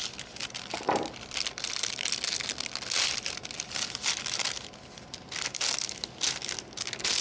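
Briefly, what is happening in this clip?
The wrapping of a rolled pie crust crinkling in irregular bursts as it is unwrapped and unrolled by hand.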